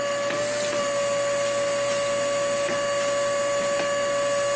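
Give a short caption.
Cookie-cutter forming machine running with a steady hum, with sharp metallic clicks scattered through it as its cylinder-driven clamps close around the bent steel strip.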